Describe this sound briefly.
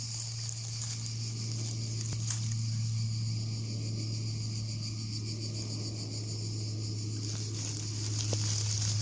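A steady, high-pitched insect chorus, over a constant low hum. A few faint crackles of dry leaf litter come through now and then.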